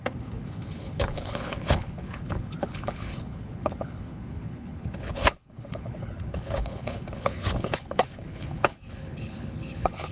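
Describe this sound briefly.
Kitchen knife slicing king oyster mushrooms on a wooden cutting board: scattered sharp taps and scrapes of the blade against the board, over a steady low background rumble.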